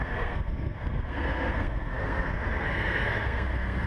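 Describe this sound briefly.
Steady road-traffic noise from engines and tyres on a busy multi-lane avenue.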